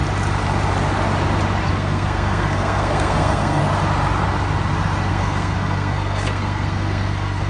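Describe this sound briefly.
Tow truck engine idling as a steady low hum.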